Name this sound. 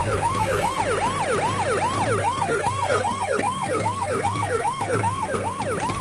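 siren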